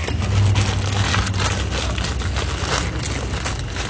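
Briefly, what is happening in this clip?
Plastic packaging crinkling and rustling as it is handled, a dense run of quick, light crackles.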